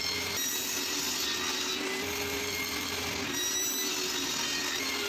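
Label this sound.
table saw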